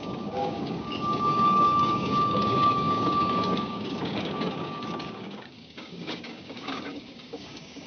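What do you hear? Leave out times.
Narrow-gauge steam train passing close, its carriage wheels rumbling on the rails with a steady high squeal over them.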